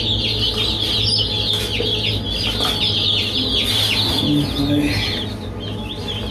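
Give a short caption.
Many baby chicks peeping at once: a continuous chorus of short, high, overlapping chirps, over a steady low hum.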